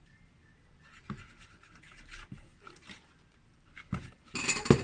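Plastic whisk stirring batter in a bowl, with soft scrapes and a few light taps. Near the end comes a louder rustling scrape, about a second long, as flour is poured in and whisked through.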